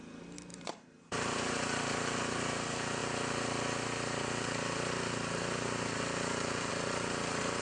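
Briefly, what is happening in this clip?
Gas-engine two-stage snowblower running steadily while clearing deep snow.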